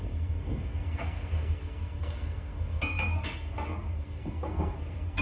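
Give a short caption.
A twin-bag dust extractor running with a steady low hum.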